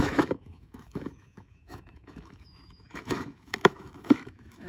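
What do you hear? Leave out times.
Cardboard box being handled and a plastic-packaged set of fishing hooks pulled out of it: short bursts of cardboard scraping and packaging rustle.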